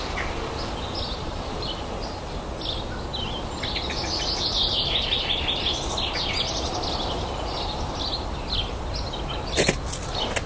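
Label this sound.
songbirds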